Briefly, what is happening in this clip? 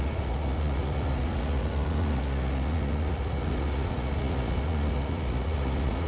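Engine and propeller of a Hi-Max ultralight airplane running steadily in cruise flight, heard inside the cockpit as a constant low drone.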